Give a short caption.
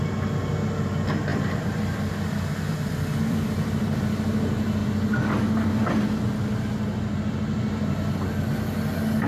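Diesel engine of a Hitachi amphibious long-reach excavator running steadily, working harder during two long stretches as the hydraulics are loaded.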